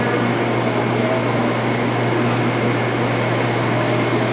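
Steady whir of machinery running in an auto repair shop, with a low hum and a thin high whine underneath it.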